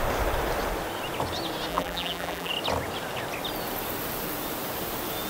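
Outdoor ambience: a steady, even background hiss with a few short, high bird chirps between about one and three seconds in.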